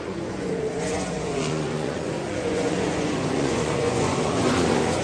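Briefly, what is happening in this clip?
Several winged sprint cars' V8 engines racing on a dirt oval, pitch rising and falling as they lift and accelerate through the turns.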